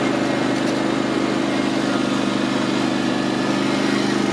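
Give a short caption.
Cub Cadet GT2544 garden tractor's engine running at a steady, constant speed while the tractor is driven in reverse, on a test drive after its BDU10 transmission was refilled with fresh oil.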